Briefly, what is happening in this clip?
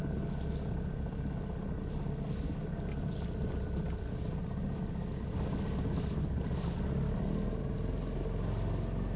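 Small boat's outboard motor running steadily under way, with water rushing along the inflatable hull.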